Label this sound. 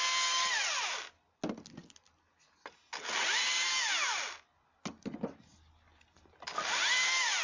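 chainsaw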